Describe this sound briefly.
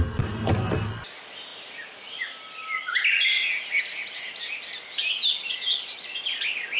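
A VCR loading and playing a VHS tape.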